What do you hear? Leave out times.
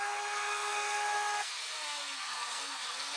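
Metal bar clamps knocking and clinking as they are set and tightened on a glued-up pine panel.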